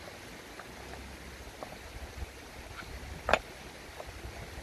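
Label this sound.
stones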